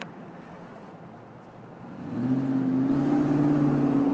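A motor vehicle engine accelerating close by over steady street traffic noise. It gets much louder about two seconds in and then holds at a steady low drone. There is a single sharp click right at the start.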